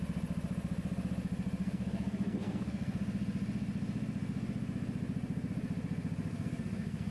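A Vespa GTS 250 scooter's single-cylinder four-stroke engine idling steadily, with an even, rapid pulsing beat.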